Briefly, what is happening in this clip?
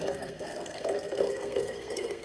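Water poured in a steady stream from a glass measuring cup into a large glass mason jar, its pitch rising slowly as the jar fills.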